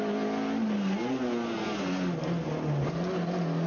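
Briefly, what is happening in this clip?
Peugeot 106 rally car's engine heard from inside the cabin, driven hard: the revs climb and drop over and over as it accelerates and slows, with several sharp dips and quick rises.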